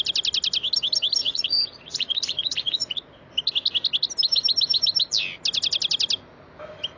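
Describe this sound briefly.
European goldfinch singing.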